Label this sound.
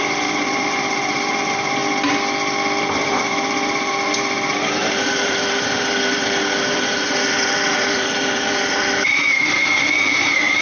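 stand mixer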